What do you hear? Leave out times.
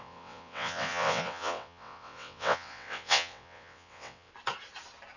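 Vinyl decal sheets on transfer tape being handled and cut apart with scissors: rustling and crinkling of the sheets, a short rubbing scrape, and several sharp clicks.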